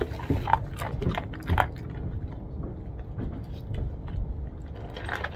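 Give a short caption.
Dogs eating dry kibble: irregular, quick crunches of chewing.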